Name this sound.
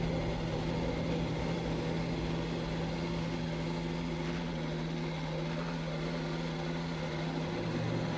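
engine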